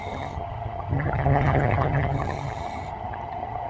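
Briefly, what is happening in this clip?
A diver breathing in a surface-supplied Kirby Morgan helmet underwater.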